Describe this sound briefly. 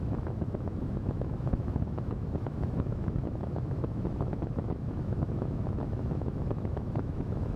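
Steady wind noise on the microphone and low road rumble from a car driving, recorded by a camera mounted on the car's roof.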